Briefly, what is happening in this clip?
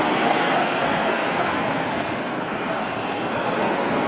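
Sea waves washing and wind buffeting the microphone.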